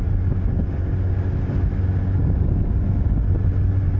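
Suzuki Hayabusa's inline-four engine running steadily under way, with wind noise on the microphone.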